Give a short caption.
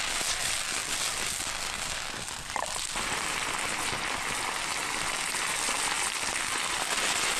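Minced beef and chopped tomatoes sizzling in a frying pan over a wood fire: a steady hiss with scattered sharp pops.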